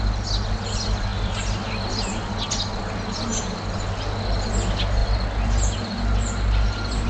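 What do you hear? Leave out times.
Many small birds chirping.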